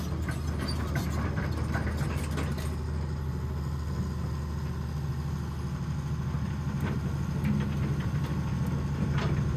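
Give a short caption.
Diesel engine of a Hitachi Zaxis 210K hydraulic excavator running steadily at idle, a low even drone.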